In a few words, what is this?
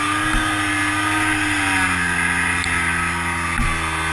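snowmobile engine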